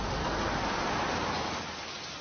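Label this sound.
rain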